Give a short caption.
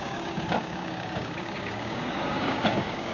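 JCB backhoe loader's diesel engine running as the machine drives over rough ground.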